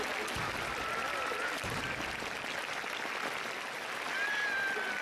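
Audience applause: a large crowd of spectators clapping steadily, with a long high held shout rising over it in the second half.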